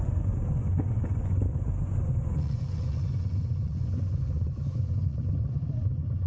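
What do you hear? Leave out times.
BMW R1200GS Rallye's boxer-twin engine running as the motorcycle rolls slowly, a steady low rumble with some road and wind noise.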